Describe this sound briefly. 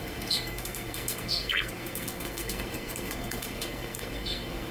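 Young budgerigar giving about seven short chirps, each a quick downward sweep, spread unevenly over the stretch, with light ticks and taps as it moves about on a desk and a paper booklet.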